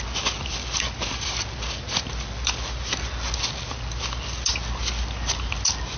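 Paper napkin being crumpled and rubbed between the fingers: faint rustling with scattered sharp crackles, the two loudest near the end.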